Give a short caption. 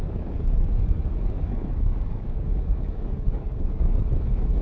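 Steady low rumble of wind on the microphone, mixed with engine and road noise from a Yamaha Tracer 9 GT motorcycle being ridden at speed.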